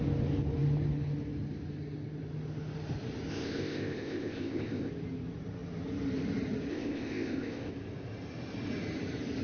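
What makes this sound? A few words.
passenger train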